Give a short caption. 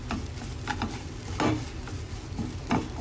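Wooden spatula stirring and scraping a mash of fried Maggi noodles and boiled potato in a non-stick pan, with a low sizzle underneath. Scattered knocks of the spatula against the pan come through.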